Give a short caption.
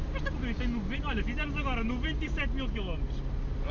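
Honda S2000's four-cylinder VTEC engine pulling hard, its note climbing steadily in pitch.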